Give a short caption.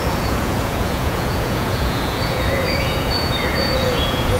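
Outdoor background: a steady low rumble of distant noise, with faint, short, high bird chirps and whistles scattered through it.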